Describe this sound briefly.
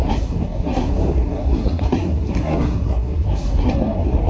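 Passenger express train running slowly into a station, heard from a carriage window: a steady low rumble with the wheels clacking over the rail joints.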